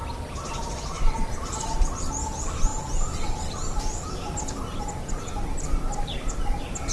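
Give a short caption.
Wild birds calling.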